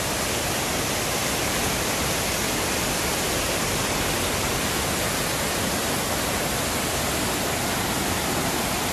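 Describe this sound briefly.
Låtefossen waterfall and its river rushing over boulders, a steady, even rush of water.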